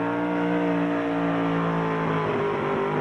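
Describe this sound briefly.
Super modified 4x4 pulling truck's engine running at high revs under full load as the Chevy drags the pulling sled.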